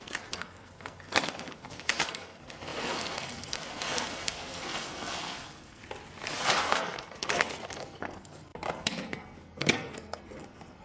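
Granola poured into a large glass jar: a dry rattling pour against the glass in two longer runs, about three and a half and six and a half seconds in, among clicks and knocks of the jar and the bag on the counter.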